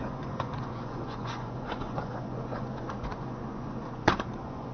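Plastic DVD case being handled and opened: small scrapes and clicks, with one sharper snap about three and a half seconds in as the case comes open. A steady low hum runs underneath.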